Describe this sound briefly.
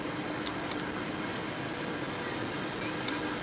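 Cabin noise inside a Boeing 737-900ER airliner on approach: the steady rush of its CFM56 jet engines and airflow, with a steady low hum.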